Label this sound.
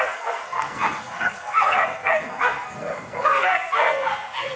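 dog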